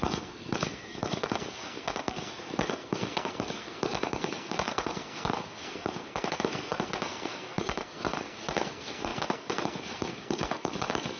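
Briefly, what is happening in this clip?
Aerial fireworks barrage: shells launching and bursting in quick succession.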